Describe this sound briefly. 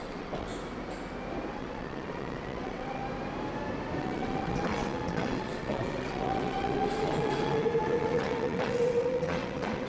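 NS VIRM double-deck electric multiple unit pulling away past the platform, its traction motors whining and rising steadily in pitch as it picks up speed.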